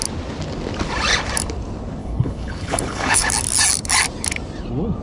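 Clattering and rustling as gear is handled aboard a small fishing boat, a few knocks densest in the middle of the stretch, over a steady low rumble of wind and water.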